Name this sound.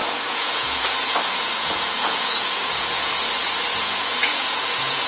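frying food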